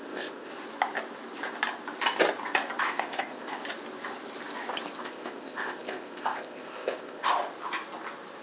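Golden retriever moving about on a hard kitchen floor: scattered, irregular light clicks and taps.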